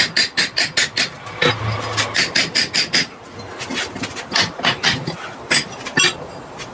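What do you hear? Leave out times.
Quick series of hand-hammer blows on a drift set in the eye of a hot Atlantic 33 steel rounding-hammer head over a bolster plate, each strike with a bright metallic ring.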